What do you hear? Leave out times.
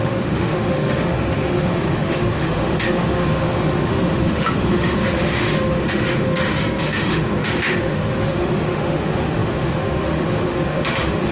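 A steel ladle scraping and clanking against a large wok as fried Hokkien mee is tossed, over the steady low rumble and hum of the stall's wok burner.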